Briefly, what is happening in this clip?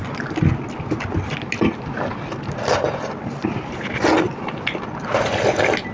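Close-up eating sounds of fermented water rice (pakhala bhata) being eaten by hand: irregular chewing, slurps and wet squelches of fingers mixing rice in its water, with a few sharp clicks.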